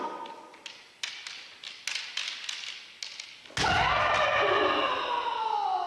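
Kendo practice: a shouted kiai fades out, then a run of light sharp taps, and about four seconds in a loud impact as a bamboo shinai strike lands with a stamping foot on the wooden floor, followed at once by a long kiai shout that falls in pitch. The strike is a debana-kote, a cut to the wrist made just as the opponent starts to attack.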